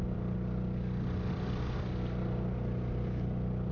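Yamaha 3 hp outboard motor running at a steady, constant throttle, pushing an inflatable kayak boat along, over a steady hiss of water and wind.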